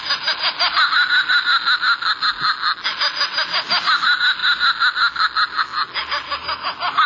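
Laughing plush potato-head toy, squeezed, plays a recorded high-pitched laugh through its small built-in speaker. It is a fast, even string of 'ha-ha' pulses, several a second, with a thin, tinny sound.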